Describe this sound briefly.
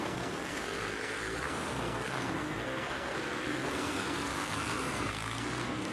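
Several motocross dirt bikes racing on an indoor arena track, their engines revving and overlapping continuously.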